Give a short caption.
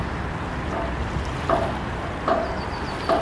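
Hooded crow cawing.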